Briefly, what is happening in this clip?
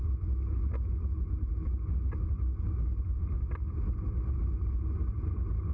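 Wind rushing over the microphone of a camera mounted on a moving bicycle's handlebars, with steady road rumble from the tyres and occasional small knocks.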